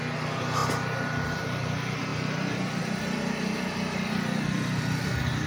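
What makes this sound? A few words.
pressure washer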